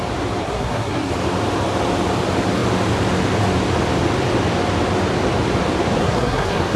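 A steady hum and rushing noise of a PATH subway train standing at an underground platform, a little louder from about one and a half seconds in.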